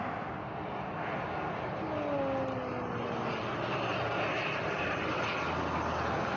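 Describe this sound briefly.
Airbus A330 twin-engine jet on final approach and touching down: a loud, steady engine rumble with a high whine that slowly falls in pitch.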